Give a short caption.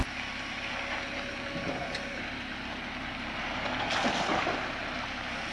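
A Jeep Wrangler towing an off-road trailer climbs a rocky dirt trail.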